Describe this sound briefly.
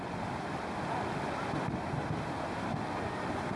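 Aerial firework shells bursting at a distance.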